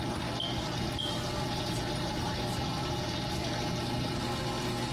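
Reef Octopus protein skimmer running with a steady hum and rush of air and water, its air intake still unmuffled, which is what makes it this noisy. Two brief high squeaks about half a second apart, around the first second.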